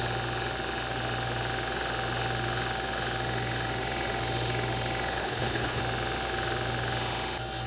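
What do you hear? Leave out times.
A bench belt grinder and a cordless drill run together as the drill spins a metal airgun part against the sanding belt. It is a steady motor hum with a steady tone and a slow pulsing beat.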